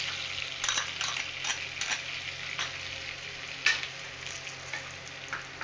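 Whole cumin seeds and bay leaves sizzling in hot vegetable oil and butter, a steady frying hiss with sharp crackles and pops here and there, the loudest about three and a half seconds in.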